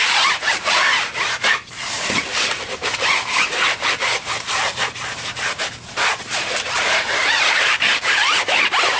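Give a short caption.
Foam tire-shine applicator pad scrubbing back and forth over a rubber tire sidewall, spreading tire dressing: a steady scratchy rubbing in quick repeated strokes.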